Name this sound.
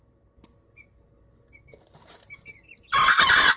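rooster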